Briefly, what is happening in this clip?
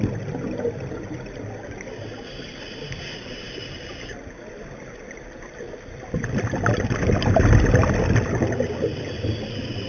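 Scuba diver's regulator breathing heard underwater.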